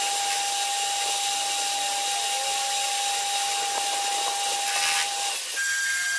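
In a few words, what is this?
milling machine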